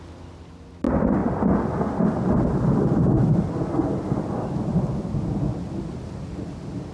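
Thunder: a sudden close crack about half a second in, then a rolling rumble of several sharp peaks that dies away over the next five seconds.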